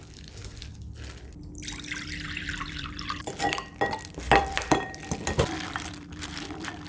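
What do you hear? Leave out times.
Stainless steel mixing bowl clinking and scraping under a metal spatula as freshly churned butter grains are worked and separated from the buttermilk.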